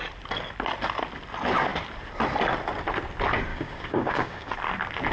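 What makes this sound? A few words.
footsteps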